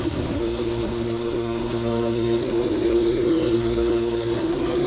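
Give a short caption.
Hydraulic power unit of a scrap metal baler running: electric motors driving hydraulic pumps, giving a steady machine hum with a held whine.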